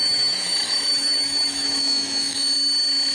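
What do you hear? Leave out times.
Electric KDS Innova 550 RC helicopter in flight, its motor and rotor whine growing louder as it comes close.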